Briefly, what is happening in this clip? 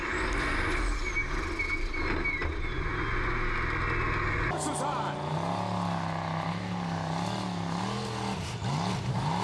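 Formula Offroad buggy's engine running hard under load as it claws up a steep dirt hill.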